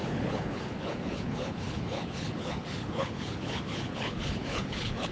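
A blade sawing back and forth into hard, dry driftwood while shaping a bow drill set: quick regular strokes, about three or four a second, growing more distinct in the second half.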